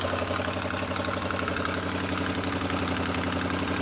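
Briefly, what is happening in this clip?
Carbureted pickup truck engine, its carburetor freshly rebuilt, cranked and firing in irregular sputters with short gaps.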